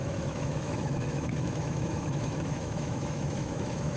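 Chicken curry boiling in a wok on a gas stove: a steady low rumble, with one sharp click a little under one and a half seconds in.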